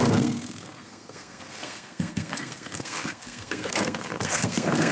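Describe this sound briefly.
Movement and handling noise of a person climbing onto a compact tractor.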